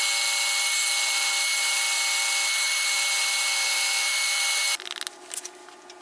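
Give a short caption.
Scheppach DECO-FLEX scroll saw running steadily while cutting plywood discs, with a constant high whine.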